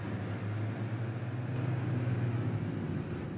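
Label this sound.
fire truck engine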